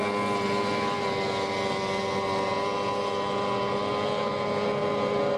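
Two-stroke engines of racing outboard hydroplanes running at speed: a steady, high-pitched whine of several engine notes that holds its pitch, with a slight bend near the end.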